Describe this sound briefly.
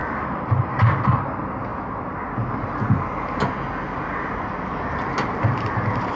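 Steady background noise with scattered sharp knocks and taps.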